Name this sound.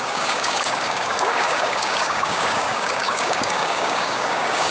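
water lapping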